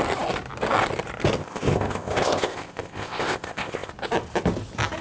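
Latex twisting balloons rubbing against one another as a balloon sculpture is handled and a balloon's tail ends are tied, in irregular rubbing and scraping sounds.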